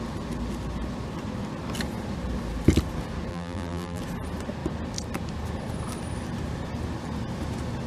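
Steady outdoor background noise with a few light clicks and taps from a marker pen and tools being handled on the trailer roof, the loudest about three seconds in.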